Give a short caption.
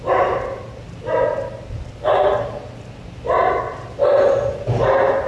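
Small dog barking.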